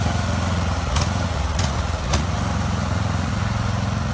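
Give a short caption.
Riding lawn mower's engine running steadily while the tractor pushes snow with a wooden plank blade mounted on its front.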